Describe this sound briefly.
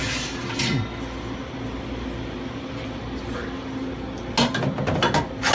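Screen-imaging machinery running.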